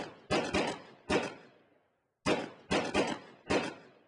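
A series of sharp impact hits, each dying away quickly: four hits, a brief pause, then four more.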